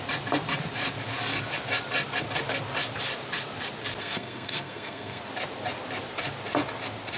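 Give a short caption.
Paintbrush bristles scrubbing back and forth over a carved mango-wood bowl, brushing on a coat of varnish in quick repeated strokes, with a few sharper knocks of the brush against the wood.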